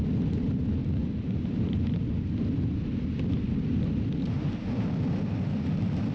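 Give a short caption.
Strong wind buffeting the microphone in a steady low rumble, mixed with the wash of breaking surf.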